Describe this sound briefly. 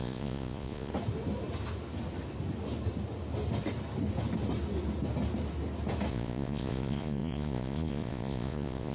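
Passenger train coach running along the track: a steady rumble with an irregular clickety-clack of the wheels over rail joints and points.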